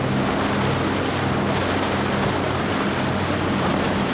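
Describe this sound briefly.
Outboard-powered boats running at speed, engine drone mixed with the wash of spray and waves and some wind on the microphone.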